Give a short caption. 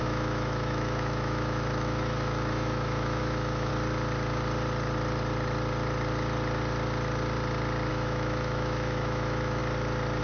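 Pressure washer running steadily, its motor and pump holding one even pitch under the hiss of the high-pressure water jet spraying the house siding.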